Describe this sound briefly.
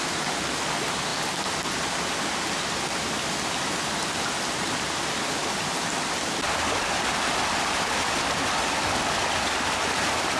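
Rain-swollen brook rushing fast over its bed, floodwater flowing in a steady rush of water noise.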